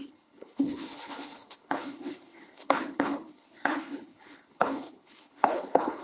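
Chalk writing on a blackboard: a series of short taps and scrapes as letters are written one after another, about one letter a second.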